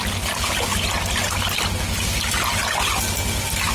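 A wire whisk stirring thin liquid cake batter round a glass bowl, sloshing and swishing irregularly while the sugar is stirred until it dissolves. A steady low hum runs underneath.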